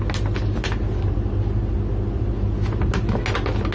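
Scattered sharp clicks and taps of small items being handled during an unboxing: two in the first second, then a quick cluster of four near the end, over a low steady hum.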